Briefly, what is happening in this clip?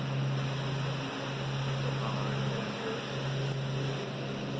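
Walk-in cooler evaporator fans running: a steady, loud hum with rushing airflow noise.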